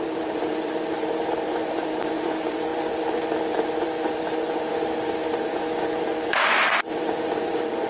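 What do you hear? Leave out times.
Robinson R22 helicopter in flight, heard in the cabin audio: a steady hum of several tones over a hiss.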